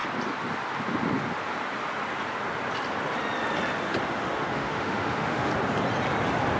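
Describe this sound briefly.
Steady outdoor rumble and hiss of a distant approaching passenger train, growing slowly louder, with a few faint clicks.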